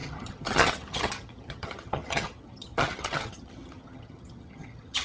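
A child biting and chewing a potato chip: several sharp, crisp crunches spaced irregularly.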